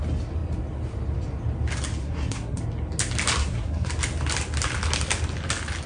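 Plastic packet of thin-sliced ham being handled, crinkling in quick irregular clicks that start about one and a half seconds in, over a steady low hum.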